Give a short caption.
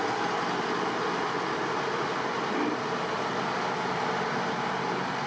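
Diesel-electric 0-6-0 shunting locomotive running.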